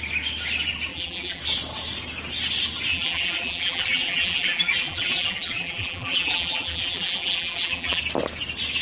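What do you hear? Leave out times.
Wild birds chirping and twittering in a dense, continuous chorus.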